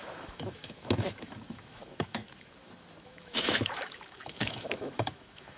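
Fishing gear being handled: scattered light knocks and clicks, with one short, louder rushing sound about three and a half seconds in.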